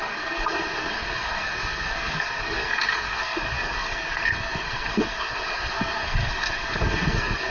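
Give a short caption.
Underwater pool ambience heard through a camera's waterproof housing: a steady, muffled hum of many fixed tones over a hiss. Faint scattered clicks and knocks come through it.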